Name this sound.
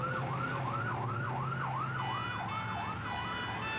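siren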